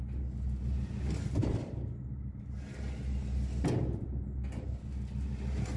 Sound effects > Objects / House appliances
DOORAppl-Samsung Galaxy Smartphone, CU Grill, Open, Close Nicholas Judy TDC
A grill door opening and closing.
close, door, foley, grill, Phone-recording